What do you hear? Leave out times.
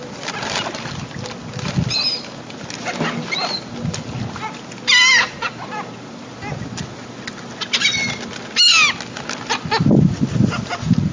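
Seagulls calling overhead: many short, high-pitched cries scattered irregularly throughout.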